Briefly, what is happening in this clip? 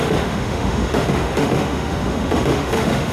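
A 2016-built JR West Shinkaisoku electric train pulling out of the station.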